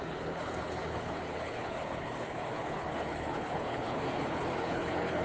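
Motorcycle running steadily at riding speed, its engine hum under a constant rush of wind and road noise.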